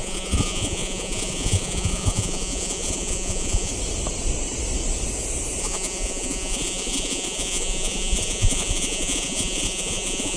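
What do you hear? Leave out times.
Forest insects chirring in a steady, shrill chorus, with a low wind rumble on the microphone.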